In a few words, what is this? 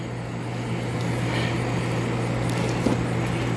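machine hum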